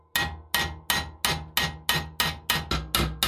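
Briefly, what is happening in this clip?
A few light knocks of the iron wrench being set in a bench vise.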